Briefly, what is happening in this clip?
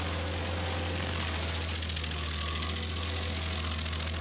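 Rayco RG50 stump grinder running under load, its toothed cutter wheel grinding into a maple stump and throwing chips. A steady engine drone carries a grinding hiss, with mid-pitch tones that waver up and down as the wheel works.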